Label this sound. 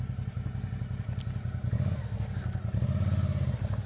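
motorcycle engine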